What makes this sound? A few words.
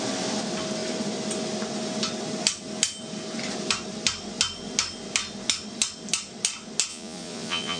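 hammer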